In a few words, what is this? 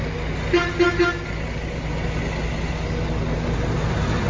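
vehicle horn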